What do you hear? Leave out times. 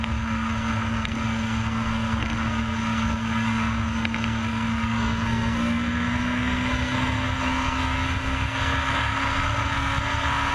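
Motorcycle engine running at a steady cruise with rushing wind noise.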